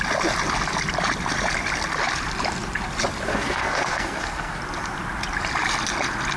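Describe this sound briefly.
Two Rhodesian ridgebacks splashing as they wade through shallow pond water and root at something under the surface.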